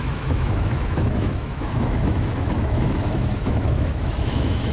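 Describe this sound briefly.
Small bush plane's piston engine and propeller droning steadily, heard from inside the cabin in flight.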